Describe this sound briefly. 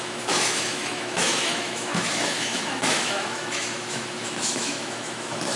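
Kicks and punches landing on handheld Thai kick pads and focus mitts: irregular sharp slaps and thuds, some in quick clusters, with voices in the background.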